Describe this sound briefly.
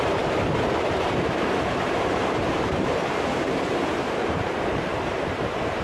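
Ocean surf breaking and washing among rocks: a steady rush of water that swells and eases gently.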